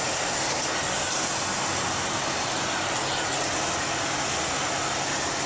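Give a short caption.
Steady machinery drone, an even hiss with a faint low hum.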